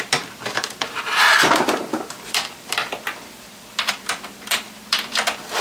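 A USB cable being handled and its plug pushed into a laptop's side port: a string of light clicks and taps, with a brief rustling scrape about one and a half seconds in.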